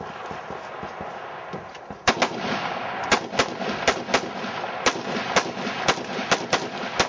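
A rifle fitted with a muzzle compensator fires about a dozen sharp shots in quick succession, many in close pairs, starting a little over one and a half seconds in.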